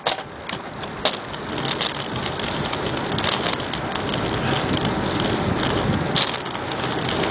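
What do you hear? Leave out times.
Steady rushing noise of riding a bicycle: wind over the microphone and tyres on wet pavement, with a few light clicks and rattles.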